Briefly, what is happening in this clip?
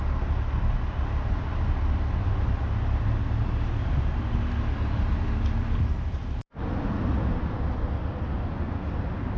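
Steady outdoor background noise.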